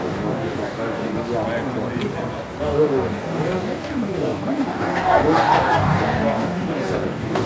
Villars-sur-Var, France - Relaxed weekend café ambience
Sitting in the square in Villars Sur Var, you can hear people sitting and talking outside the cafe to the right, and in the distance in the centre people standing and talking outside the church. You can also faintly hear a fountain, and occasional cars winding around the roads.
Recorded on a Zoom H4n internal mics.
20 February 2016